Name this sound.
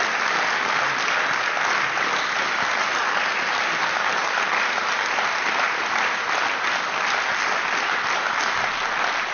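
applause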